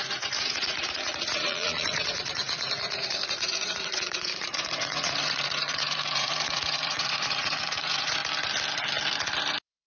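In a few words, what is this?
snowmobile engine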